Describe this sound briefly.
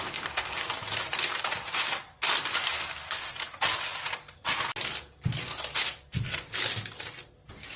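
Baking paper crinkling and rustling under a wooden rolling pin as pastry dough is rolled out between two sheets, in repeated back-and-forth strokes with brief pauses between them.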